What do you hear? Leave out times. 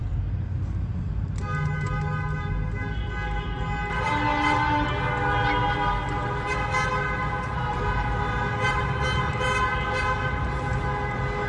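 Many car horns honking together inside a concrete freeway tunnel, heard from inside a car.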